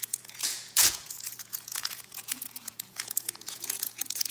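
Foil wrapper of a Pokémon trading-card booster pack crinkling as it is torn open and handled, with one sharp, loud tear about a second in.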